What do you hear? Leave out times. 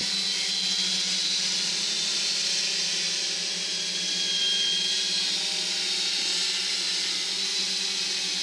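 Electric quadcopter hovering overhead: its motors and propellers make a steady whirring buzz with a faint high whine.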